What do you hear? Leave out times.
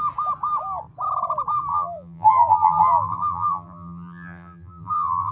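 Crossbred zebra dove (perkutut crossing) singing.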